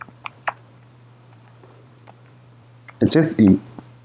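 Computer keyboard keystrokes: three faint clicks within the first second, then a couple of fainter ones, with a short spoken phrase near the end.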